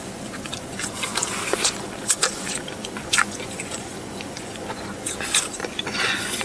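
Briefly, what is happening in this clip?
A person chewing a mouthful of pizza, with a few scattered soft mouth clicks and smacks.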